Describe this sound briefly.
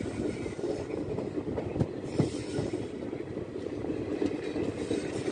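Express train departing.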